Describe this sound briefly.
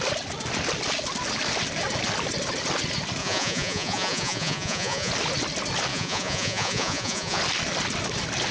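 Shallow sea water lapping and trickling over a sandy shoreline: a steady wash broken by frequent small splashes.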